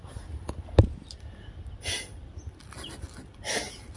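A man's held-back laughter: two short breathy bursts through the nose, about two seconds in and again near the end, with a single sharp tap about a second in.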